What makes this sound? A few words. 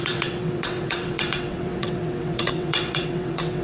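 hammer on anvil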